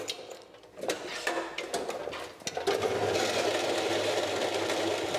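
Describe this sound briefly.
Metal-cutting bandsaw running and sawing through quarter-inch annealed bearing-steel bar, cut after cut, with a coarse blade that tends to catch on the last tooth as it breaks through.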